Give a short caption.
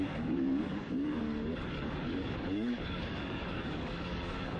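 Dirt bike engine noise.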